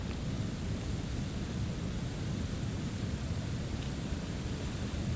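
Steady, loud rushing noise of wind buffeting the camera's microphone over the flow of the river.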